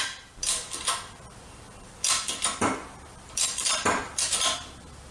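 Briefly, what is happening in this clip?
Hand-pumped 20-ton hydraulic bottle jack on a shop press: the steel pump handle clinks and rattles in short irregular bursts with the pump strokes as the press drives a new wheel bearing into its hub.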